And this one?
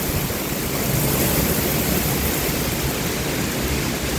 Soundscapes > Nature
STORM-Samsung Galaxy Smartphone, CU Thunderstorm, Severe, Rain, Wind Nicholas Judy TDC
A severe thunderstorm with very heavy rain, booming, rumbling and crashing.
Phone-recording, wind, rain, crash, thunderstorm, rumble, boom, thunder, severe